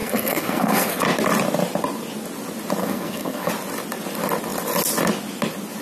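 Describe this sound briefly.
A cardboard product box and its plastic wrapping being handled and opened by hand.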